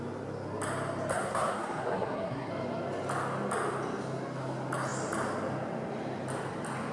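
Table tennis ball bouncing: light sharp clicks, mostly in pairs, every second or so, over a steady low hum.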